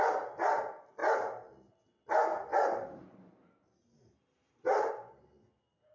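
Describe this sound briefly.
Rottweiler barking loudly, about fifteen barks in runs, often in quick pairs.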